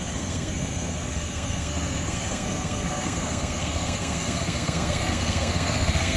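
Steady low engine rumble under general outdoor noise, growing gradually louder toward the end.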